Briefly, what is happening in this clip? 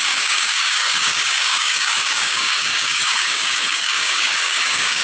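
Steady hiss of running water in a tiled shower.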